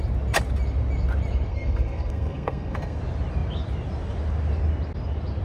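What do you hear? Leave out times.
Metal cookware being handled: scattered clinks and knocks as a metal pot and its lid are set onto a small camp stove, over a steady low outdoor rumble.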